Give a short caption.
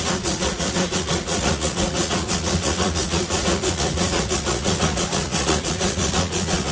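Small vintage steam locomotive running under steam, a steady mix of exhaust beats and wheel-on-rail noise, heard from the coach directly ahead of it.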